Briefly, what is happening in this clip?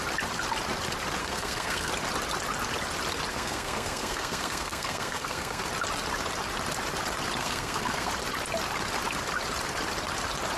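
Steady rain falling on lake water: a constant even hiss with many scattered, sharper drop splashes.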